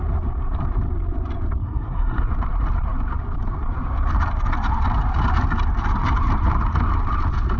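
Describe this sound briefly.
Traxxas Raptor R RC truck driving over snowy grass, heard through a camera mounted on the truck.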